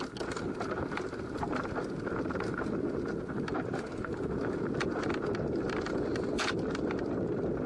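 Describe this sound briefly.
Mountain bike descending a dry, stony dirt trail at speed: tyres crunching over gravel and loose rock, with a steady low rumble and a constant patter of sharp rattling clicks from stones and the bike's chain and frame.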